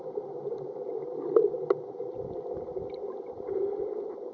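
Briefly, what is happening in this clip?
Muffled underwater noise picked up by a submerged camera: a steady dull rush of moving water, with louder swishing surges now and then.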